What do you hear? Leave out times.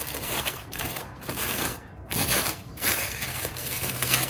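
Aluminium foil crinkling and tearing as a foil parcel is slit with a knife and pulled open by hand, in several bursts with short pauses between.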